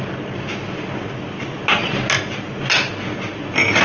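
Three faint, sharp clicks or light knocks about two to three seconds in, followed near the end by a louder brief rustling noise, over a faint steady room hiss.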